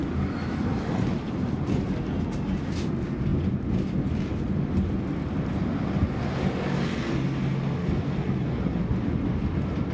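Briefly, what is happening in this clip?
Hong Kong double-decker electric tram running along its street track, heard from the upper deck: a steady low rumble with a few clacks from the wheels on the rails.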